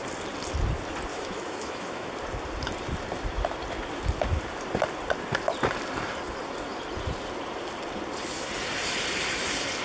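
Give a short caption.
Bacon fat sizzling in a frying pan over a wood fire.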